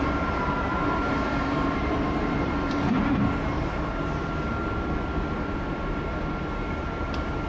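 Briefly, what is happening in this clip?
Steady mechanical background noise of a factory floor.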